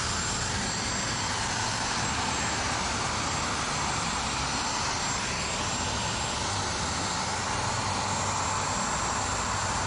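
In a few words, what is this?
router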